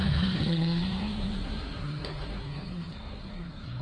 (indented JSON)
{
  "title": "南寮村, Lüdao Township - On the road",
  "date": "2014-10-31 12:59:00",
  "description": "On the road",
  "latitude": "22.67",
  "longitude": "121.47",
  "altitude": "7",
  "timezone": "Asia/Taipei"
}